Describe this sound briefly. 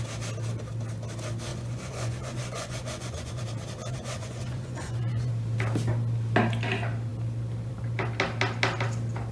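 Flat watercolour brush scrubbing paint onto paper in quick, faint strokes.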